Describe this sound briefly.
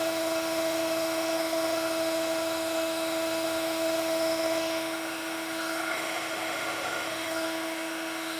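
Handheld heat embossing tool (craft heat gun) running steadily, a fan hiss with a constant whine, as it heats embossing powder on a stamped design until the powder melts.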